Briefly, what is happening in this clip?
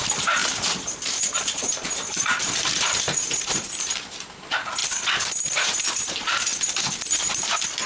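Small dog whimpering and yipping in many short, quick bursts.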